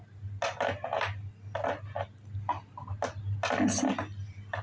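Knitting needles clicking and tapping against each other in an irregular run of light clicks as stitches are slipped and knitted, with a brief louder noise a little before four seconds in and a faint steady low hum underneath.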